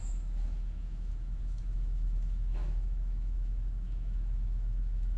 deep resonance by a car, wind, dry leaves, drops, crows